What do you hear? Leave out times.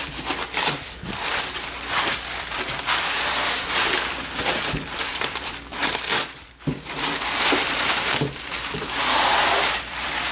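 Foam packing wrap being cut open and pulled apart by hand.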